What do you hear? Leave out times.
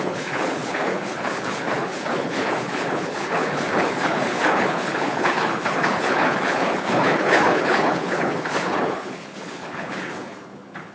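A long sheet of painted paper rustling and crackling as it is rolled up and dragged across a floor.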